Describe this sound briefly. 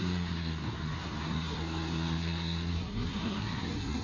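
Yamaha WR250X's single-cylinder four-stroke engine running under way through an FMF Q4 silencer and Mega Bomb header pipe.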